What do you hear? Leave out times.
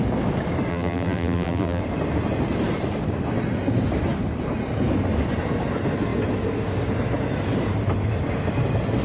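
Double-stack container well cars of a freight train rolling past at speed: a steady rumble of steel wheels on rail, with a repeated clickety-clack of wheels over rail joints.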